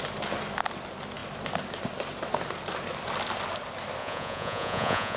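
A tall felled tree toppling through the neighbouring trees: a run of sharp cracks as branches snap, with a rushing swish of branches building over the last couple of seconds.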